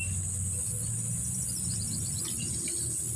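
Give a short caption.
Steady high-pitched drone of insects.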